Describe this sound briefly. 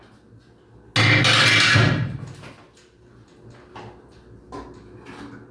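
Metal clanks and clattering from handling the pipe fittings and tools under a wall-mounted electric water heater.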